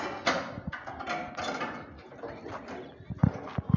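Steel reinforcing bars (rebar) clanking and clinking against each other and the container's steel floor as they are handled, a string of sharp knocks with short metallic ringing.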